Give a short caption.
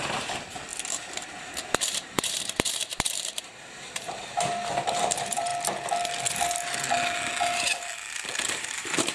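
Hard plastic toy train cars being handled and coupled, with many small clicks, rattles and clatters.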